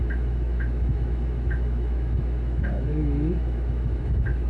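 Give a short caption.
Huawei Vision S smart TV's menu navigation sounds, played through the soundbar: short, soft, high blips, a dozen or so at irregular intervals as remote buttons are pressed, over a steady low hum.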